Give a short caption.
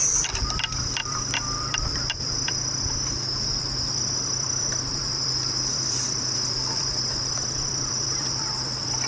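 A steady, high-pitched insect chorus drones throughout.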